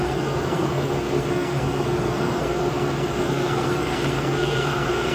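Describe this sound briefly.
Portable induction cooktop running under a stainless steel saucepan of heating water: a steady hum with the whir of its cooling fan.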